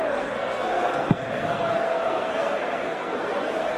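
Steel-tip darts striking a bristle dartboard: one sharp thud about a third of the way in and another right at the end, over the steady noise of a large arena crowd.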